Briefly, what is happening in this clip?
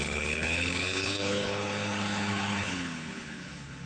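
Single-cylinder two-stroke JLO engine of a vintage AMF Ski Daddler snowmobile running under load as the sled is ridden, its pitch rising and falling again and again as the throttle is opened and backed off.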